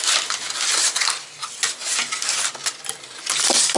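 A knife scraping and cutting at a tag on a rifle, mixed with crinkling wrapping paper and handling noise, with a sharp knock near the end.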